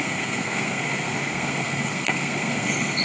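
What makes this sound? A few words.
bird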